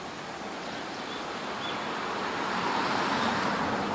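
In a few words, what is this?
road traffic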